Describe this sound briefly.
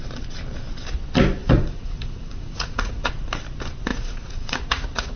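Tarot deck being shuffled by hand, with the cards making quick, irregular soft clicks as they riffle together.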